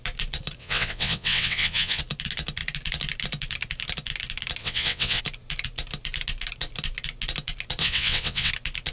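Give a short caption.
Continuous typing on a stock Monsgeek M1 mechanical keyboard with its stock polycarbonate plate, Gazzew U4T tactile switches and Akko ASA-profile keycaps: a steady, rapid stream of keystrokes without pause.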